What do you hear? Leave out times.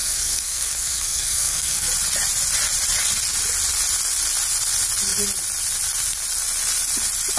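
Small fish sizzling as they fry in mustard oil on a flat tawa, with a metal spatula stirring and turning them in the pan.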